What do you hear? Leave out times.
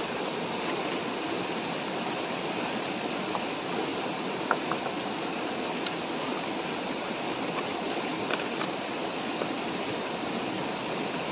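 Shallow river water rushing steadily over rocks, with a few faint clicks of a knife against a plastic chopping board.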